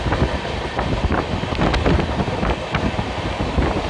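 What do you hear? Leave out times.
Moving passenger train running along the track: a steady rumble with irregular clicks and knocks of the wheels over the rails.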